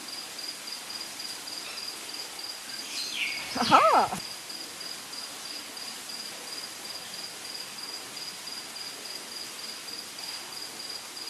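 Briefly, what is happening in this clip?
Crickets chirping in a steady, high, even pulse.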